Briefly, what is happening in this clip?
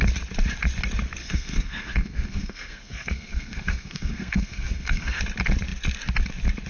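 Running footsteps.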